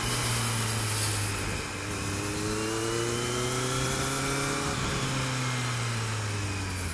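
Kawasaki Z900's inline-four engine pulling at low road speed with wind rush over the bike. The engine note dips briefly about two seconds in, climbs slowly again, then falls and cuts off near the end.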